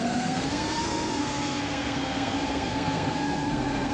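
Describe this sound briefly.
Eachine Wizard X220 FPV quadcopter's brushless motors and propellers whining in flight, heard from on board.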